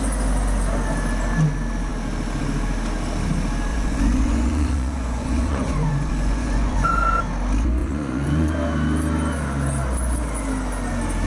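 Diesel engine of a Kawasaki 85ZIV wheel loader running under load, its revs rising and falling as it lifts and dumps buckets of snow into a dump truck. A short beep sounds about halfway through.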